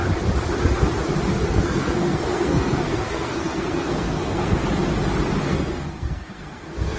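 Wind buffeting the microphone: a steady, low noise that drops away briefly near the end.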